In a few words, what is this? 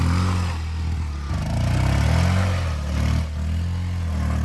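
motorcycle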